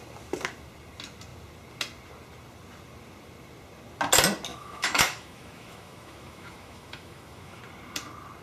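Hex keys and other small metal hand tools clinking against the milling machine as one is picked up: a few light clicks, then two louder metallic clanks about four and five seconds in.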